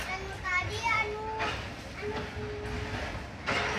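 High voices, a child's among them, talking and calling out inside a moving train carriage, with long drawn-out vocal sounds in the second half, over the train's steady low running rumble.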